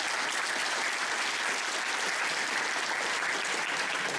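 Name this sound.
audience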